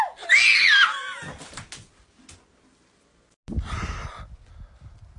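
A loud, high-pitched scream that ends at the very start, followed by a short squeal that rises and falls in pitch. After a quiet spell and a cut about three and a half seconds in, there is low rumbling handling noise with a brief muffled burst.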